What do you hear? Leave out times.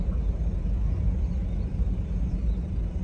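Wind buffeting the microphone as a steady low rumble.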